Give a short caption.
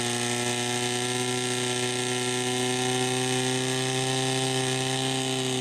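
Portable fire pump engine running at high revs under load, pumping water out through the attack hoses. Its pitch climbs and holds steady.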